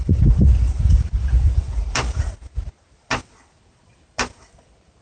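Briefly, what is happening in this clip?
Kitchen knife slicing a green chili pepper on a plastic cutting board.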